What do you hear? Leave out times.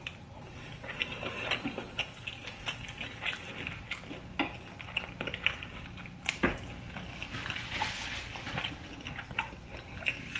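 A person chewing and biting tender stewed oxtail.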